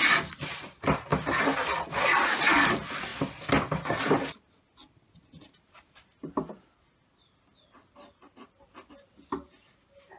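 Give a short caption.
Hand woodworking.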